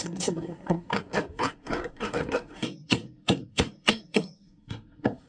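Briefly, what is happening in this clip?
Hammer blows on an old through-hull fitting being removed.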